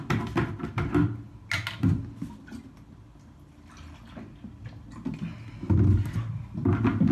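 Laundry being handled at a washing machine: scattered soft knocks and clicks, with a sharp click about one and a half seconds in, a quiet spell in the middle and a few thumps near the end.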